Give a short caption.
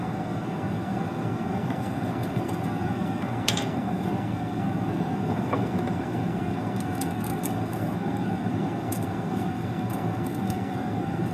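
Silicone spatula knocking against a stainless steel mixing bowl.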